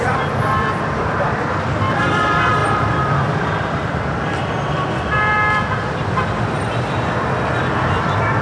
LA BAIGNOIRE DES AGITÉS/Klaxon meeting - LA BAIGNOIRE DES AGITÉS/Klaxon meeting Bab Al Faraj Aleppo, Syrie
Aleppo, Syria